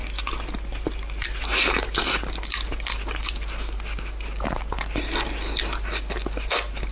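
Close-miked mouth sounds of eating very ripe durian flesh: chewing and lip smacks, with many small clicks throughout.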